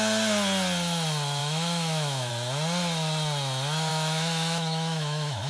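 Stihl MS 271 Farm Boss two-stroke chainsaw at full throttle, crosscutting a large red oak log; the engine pitch keeps sagging and recovering as the chain loads up in the cut, with a sharper dip near the end.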